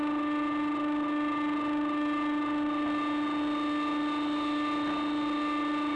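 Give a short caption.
Automatic blow moulding machine running while a plastic parison extrudes between the open mould halves.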